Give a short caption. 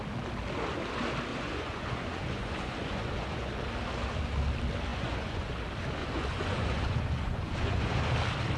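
Sea water washing and splashing along a sailboat's hull as it moves through the water, with wind buffeting the microphone.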